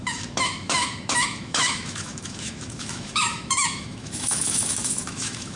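Squeaky plush dog toy squeaking in short bursts as two corgis tug on it, about five quick squeaks in the first two seconds and two more a little later. Near the end the squeaks give way to a scuffling noise as the dogs wrestle.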